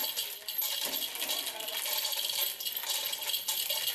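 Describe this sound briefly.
Steel chains of a manual chain hoist clinking and rattling continuously as an engine hangs from it and is moved, with faint voices underneath.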